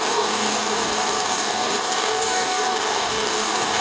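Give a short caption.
Hot-air popcorn maker switched on with a click.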